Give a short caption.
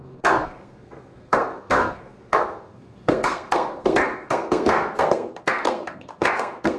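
A slow clap.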